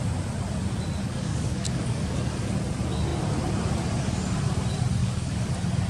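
Steady low outdoor rumble with faint, high, rising chirps every few seconds and a single light click about two seconds in.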